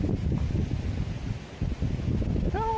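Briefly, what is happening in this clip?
Wind buffeting a phone's microphone in rough, uneven gusts.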